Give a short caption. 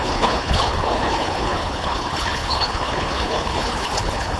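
Steady wind noise on the microphone over water washing below the pier, with a few faint ticks now and then.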